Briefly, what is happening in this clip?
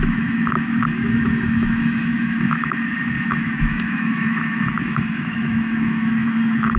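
Underwater sound picked up by a submerged camera: a steady low hum, scattered sharp clicks and ticks, and a few short low calls that rise and fall.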